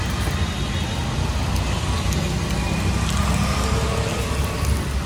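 A steady low rumble of street-stall background noise, with a few faint clicks of a metal spatula working toppings on an iron dosa griddle.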